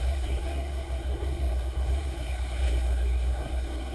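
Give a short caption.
Sport-fishing boat under way at speed: a steady engine drone under a heavy, fluctuating low rumble of wind and rushing water.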